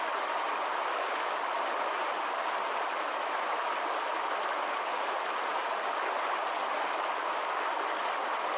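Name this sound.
waterfall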